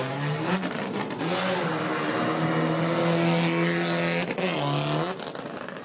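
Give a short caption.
Subaru Impreza rally car's flat-four engine revving hard as the car spins donuts on tarmac.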